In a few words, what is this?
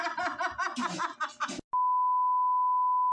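test tone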